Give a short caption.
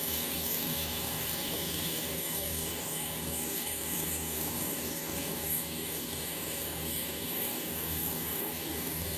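Kärcher K3 electric pressure washer running steadily, its motor and pump humming under the hiss of the water jet spraying onto a car's body panels and wheel for the final rinse.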